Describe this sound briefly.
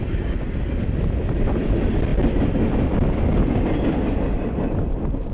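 Freight cars of a long CSX freight train rolling past close by, steel wheels running on the rails.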